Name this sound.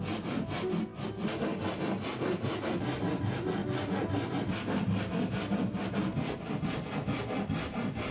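hand saw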